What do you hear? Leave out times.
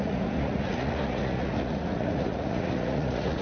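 Autorack freight cars of a passing train rolling by at close range: a steady rumble of steel wheels on rail.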